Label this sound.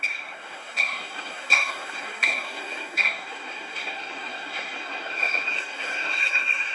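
train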